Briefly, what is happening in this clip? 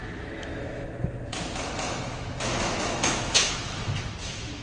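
Airsoft gunfire.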